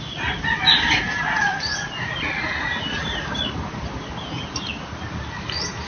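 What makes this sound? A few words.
rooster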